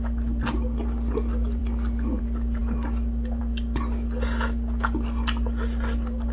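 A person eating noodle soup (seonji-gukbap) from a metal spoon: faint chewing and slurping, with a few short sharp clicks scattered through. A steady low hum runs underneath.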